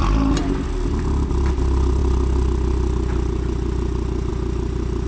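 Audi RS3 8P's turbocharged five-cylinder engine starting up through a non-resonated Milltek 3-inch exhaust with secondary decats. It fires with a short, loud flare in revs, then settles about half a second in to a steady, loud idle.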